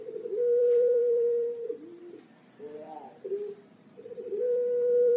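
Puter pelung, a long-voiced Javanese variety of the Barbary dove, cooing twice. Each coo opens with a short rolling stutter, then holds one long, steady note for over a second before dropping off, with short lower notes between the two.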